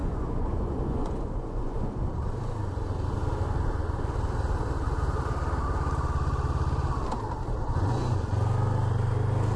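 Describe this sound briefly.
Sport motorcycle engine running steadily at low road speed, heard from the bike's own mounted camera.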